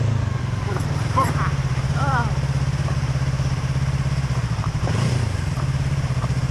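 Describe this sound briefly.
Yamaha YZF-R3's 321 cc parallel-twin engine running steadily under way at road speed, its pitch shifting a little up and down with the throttle.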